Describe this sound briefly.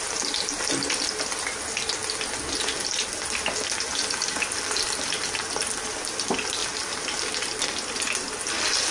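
Semolina and vegetable patties shallow-frying in hot oil in a non-stick pan: steady sizzling with fine crackling, as they fry to light brown. A silicone spatula scrapes and taps in the pan now and then as the patties are turned.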